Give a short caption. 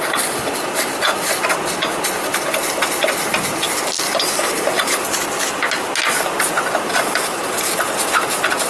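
Lug bolts being threaded into the wheel hub by hand: faint, scattered metallic clicks and ticks over a low hiss.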